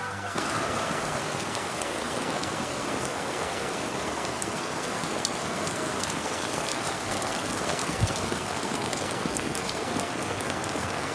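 Steady rain falling on the plastic sheeting of hoop tunnels, with fine drop ticks through an even hiss.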